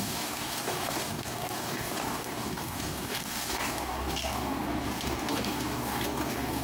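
Water splashing and sloshing as a scuba diver swims up to a boat's boarding ladder, with scattered small splashes over a steady low hum that grows louder about four seconds in.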